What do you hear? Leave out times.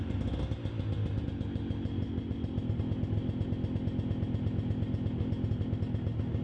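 Honda NSR 125 R's single-cylinder two-stroke engine idling steadily, run to warm the oil before it is drained.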